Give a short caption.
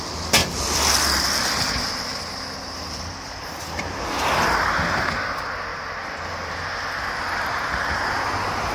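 Road traffic passing by, with cars swelling in and out, and wind rumbling on the microphone.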